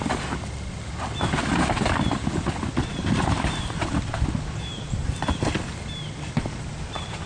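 Dogs romping on grass around a fabric agility tunnel: irregular thuds and scuffles of running paws, with faint short high chirps repeating in the background.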